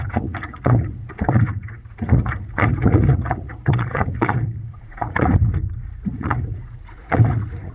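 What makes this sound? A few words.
paddleboard water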